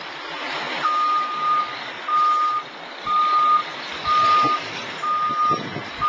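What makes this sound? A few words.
backup alarm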